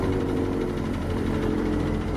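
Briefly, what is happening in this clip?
Diesel engine of a cabover semi tractor running while the Travis end dump trailer's bed is lowered.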